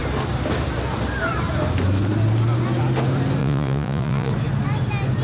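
A car engine running steadily at one low pitch, setting in about one and a half seconds in, with a crowd's voices around it.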